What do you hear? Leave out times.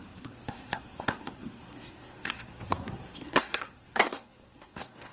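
Small handling sounds of fingers pressing and rubbing a leather camera covering down onto a metal camera body: scattered soft clicks and rubs.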